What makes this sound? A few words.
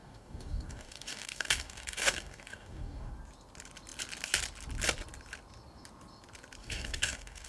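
card pack wrapper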